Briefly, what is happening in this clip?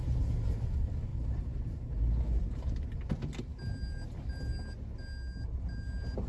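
Low, steady rumble of a car driving, heard from inside the cabin: engine and tyre noise.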